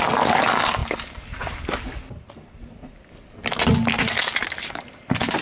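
Car tyre rolling over a pile of pickled gherkins, crushing them with a crackling crunch for about a second. Then the tyre crushes two small plastic food tubs, two bursts of crackling about four seconds in and again near the end.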